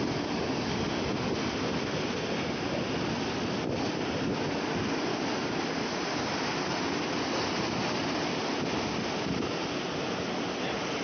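Ocean surf breaking and washing in over rocks at the shoreline: a steady rushing of waves and foam.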